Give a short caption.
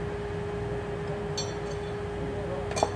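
Metal engine parts and hand tools clinking as they are handled and set down: a few sharp clinks.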